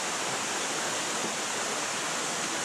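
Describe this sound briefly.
Steady rush of water from a jungle waterfall and its stream.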